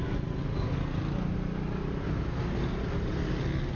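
Road traffic noise with a vehicle engine running close by: a steady low rumble, cut off suddenly near the end.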